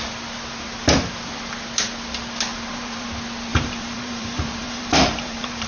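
Scattered small clicks and knocks of two small steel Allen wrenches pressing against the metal foregrip cap of an AMD-65 rifle, working the cap's retaining pinholes, with louder knocks about half a second in and about four and a half seconds in. A faint steady hum lies underneath.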